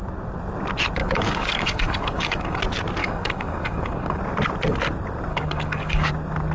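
Playing cards being picked up one after another from a polished table, making a run of small sharp clicks and taps. A low steady hum comes in about five seconds in.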